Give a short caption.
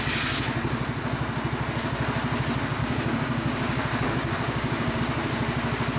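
Homemade table circular saw running steadily on its engine, the large blade cutting through firewood logs in several passes.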